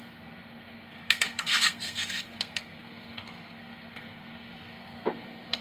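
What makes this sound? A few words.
cookware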